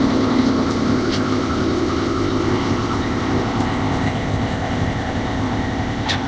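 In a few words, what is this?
tractor engine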